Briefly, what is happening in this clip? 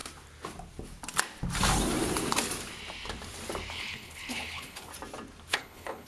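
A balcony door rattling and clicking as it is opened and stepped through, with two louder spells of rattling.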